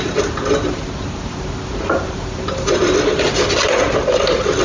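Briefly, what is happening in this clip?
A pointed metal tool scratching and scraping on gasket paper at a workbench as a circle is scribed, in uneven rubbing strokes.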